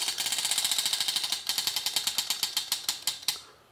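Spinning prize wheel, its pointer flapper clicking over the pegs at the rim: a fast run of ticks that slows steadily as the wheel coasts down, stopping just before the end.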